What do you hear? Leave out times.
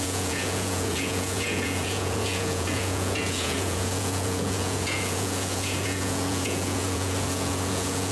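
Metal spatula scraping and clinking against a steel wok while stirring grated coconut.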